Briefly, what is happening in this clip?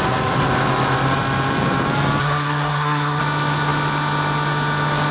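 Drifter ultralight's engine and pusher propeller running in flight, heard from the cockpit.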